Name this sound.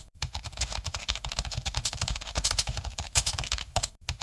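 keyboard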